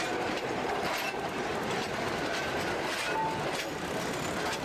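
A Cairo metre-gauge tram rolling past close by: a steady rumbling noise of its running gear, with scattered clicks and knocks from the wheels on the rails.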